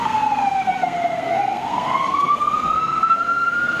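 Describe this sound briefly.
American-style wail siren of an unmarked Volvo police car.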